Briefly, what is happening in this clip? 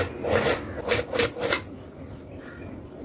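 Small kitchen knife slicing a peeled raw potato into thin sticks on a wooden cutting board.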